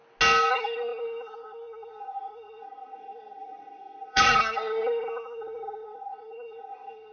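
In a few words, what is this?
temple bell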